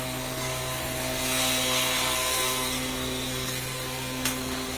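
A steady, even machine hum with a low drone, with a short rush of hiss about one and a half seconds in.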